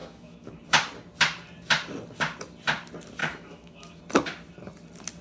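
Glitter slime with beads and cut-up straws squelching and popping as a hand presses and pokes into it, about two wet pops a second, with a short pause near the end.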